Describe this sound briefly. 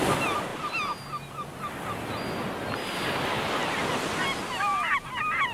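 Gulls calling in quick series of short yelping notes over the steady wash of surf.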